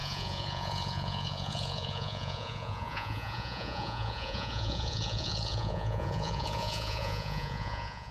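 Tractor diesel engine running steadily as the tractor drives over sandy ground towing a rotavator; the engine note grows louder past the middle and drops back near the end.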